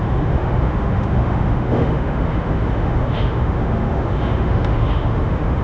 Frogs calling, Sony ECM-MS907, Sony Hi-MD MZ-RH1